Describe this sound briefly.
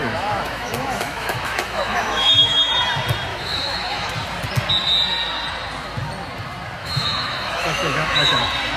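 Chatter of many voices echoing in a large gym hall.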